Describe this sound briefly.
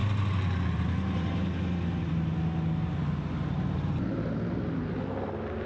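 1947 Tatra 87's rear-mounted air-cooled V8 running as the car drives along the road.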